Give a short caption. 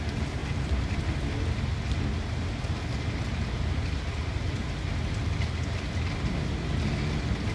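Heavy rain falling steadily, with a few sharper drop taps now and then.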